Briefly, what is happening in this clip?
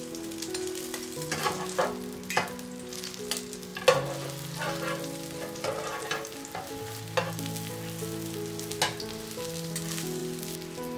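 Egg-and-cabbage omelette sizzling in oil in a non-stick frying pan.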